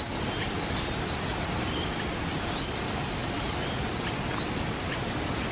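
A small songbird giving a short, high call three times, about two seconds apart, each a quick pair of falling notes.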